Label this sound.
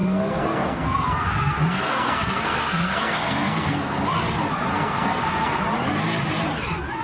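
drift car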